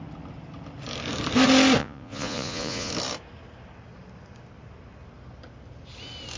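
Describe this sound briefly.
Handheld power drill running in several runs.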